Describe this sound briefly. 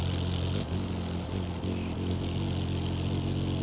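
Wings of a hovering Anna's hummingbird humming close by, a steady low buzz that wavers briefly a few times.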